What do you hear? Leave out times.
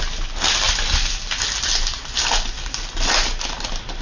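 Foil trading-card pack wrappers crinkling and tearing as packs are ripped open by hand, with sharp crackles throughout.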